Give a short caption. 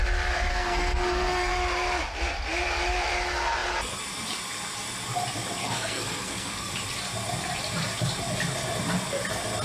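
A steady hum with a low rumble.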